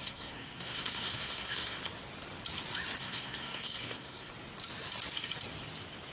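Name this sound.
fishing reel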